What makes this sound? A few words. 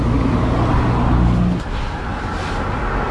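car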